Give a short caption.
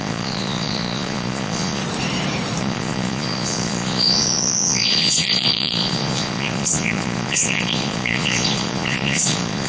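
Birds chirping and calling.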